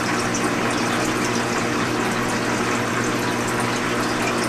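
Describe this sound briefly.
Aquarium aeration and filter water: a steady bubbling and trickling with faint scattered drips and pops, over a low steady hum.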